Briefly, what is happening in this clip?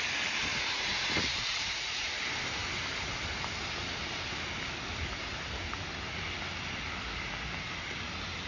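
Street traffic on a snowy city street: a steady background rush.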